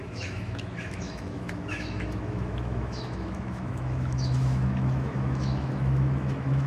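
Small birds chirping in short, high calls about once a second, over a steady low hum that grows louder through the second half.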